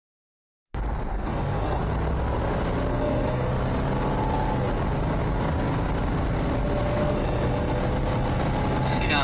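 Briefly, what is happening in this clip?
A Mercedes-Benz CLS 350 CDI's 3.0-litre V6 diesel, heard inside the cabin under hard acceleration with the automatic in drive: a steady low engine drone rising in pitch, mixed with road and wind noise.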